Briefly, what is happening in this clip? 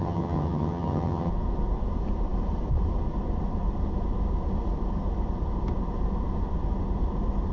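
Steady low rumble of a car's engine and tyres heard from inside the cabin while driving in slow traffic.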